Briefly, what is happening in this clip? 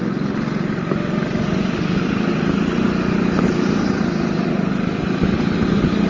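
Rental go-kart engine running at a steady pitch.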